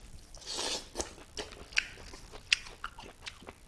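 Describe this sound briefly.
Close-miked mouth sounds of a person eating boiled leafy greens by hand: chewing with many short, wet clicks and smacks of the lips and tongue.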